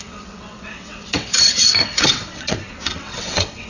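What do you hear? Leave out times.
Kitchenware being handled.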